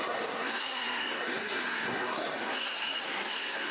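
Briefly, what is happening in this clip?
Cursal TRV 1600L automatic firewood cross-cut saw running, its 700 mm circular blade cutting a bundle of wood slabs into firewood lengths. It goes in a steady rhythm.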